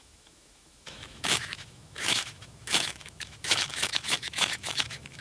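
Ferro rod struck with a steel striker over birch bark tinder: a run of sharp rasping scrapes starting about a second in, three spaced strokes and then quicker ones, as someone tries to throw sparks into the bark.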